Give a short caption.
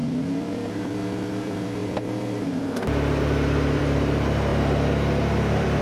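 Wood-Mizer edger and sawmill machinery running with a steady drone.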